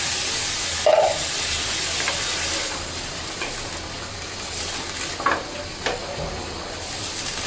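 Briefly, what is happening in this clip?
Rice for polao sizzling as it fries in a nonstick pan, stirred and scraped with a wooden spatula, with scattered knocks of the spatula against the pan.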